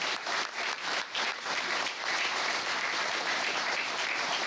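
Audience applauding: a hall full of people clapping, the separate claps plain at first and blending into a steady wash of applause after about two seconds.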